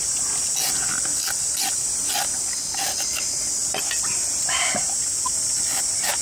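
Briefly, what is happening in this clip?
Cleaver chopping a peeled bamboo shoot on a wooden chopping block.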